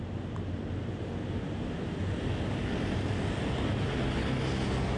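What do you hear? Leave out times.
Steady road traffic noise with wind noise on the microphone.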